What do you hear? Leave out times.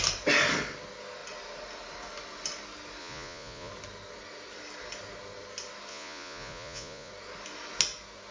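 Handheld electric mixer running steadily, its beaters working a crumbly mixture in a stainless steel bowl. Now and then the beaters knock against the metal bowl.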